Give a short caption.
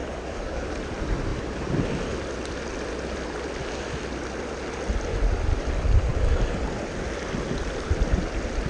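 Shallow mountain river running over cobbles: a steady rush of water, with low buffeting on the microphone now and then.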